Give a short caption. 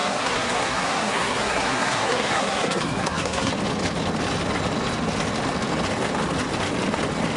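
Pipistrel light aircraft's engine and propeller running at low power, heard from inside the cockpit during the rollout after landing on a grass strip.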